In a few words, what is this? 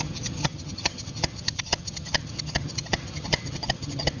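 scissors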